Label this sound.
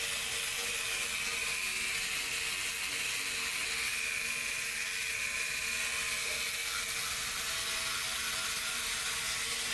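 electric toothbrush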